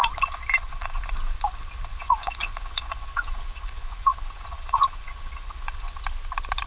Rokiškis, Lithuania. under little bridge
Snowy day. Wet melting snow falls down from the bridge. Hydrophone recording.